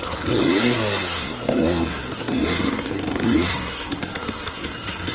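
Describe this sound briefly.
KTM 250 EXC two-stroke enduro dirt bike engine being ridden, revving up and down over and over as the throttle is opened and closed.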